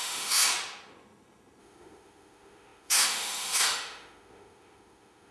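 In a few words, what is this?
air gun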